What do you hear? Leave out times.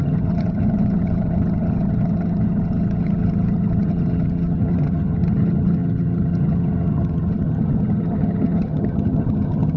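Yamaha XT 600 single-cylinder four-stroke engine running under way, heard from the bike itself with wind rush.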